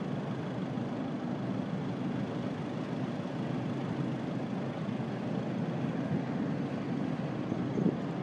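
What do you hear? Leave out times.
Forklift truck engine running steadily.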